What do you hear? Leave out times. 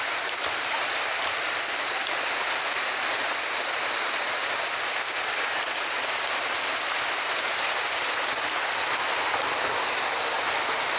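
Flood-swollen river rushing past with a steady, loud, hissing rush of fast, turbulent water.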